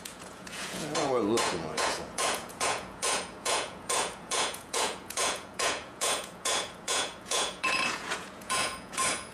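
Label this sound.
hammer on anvil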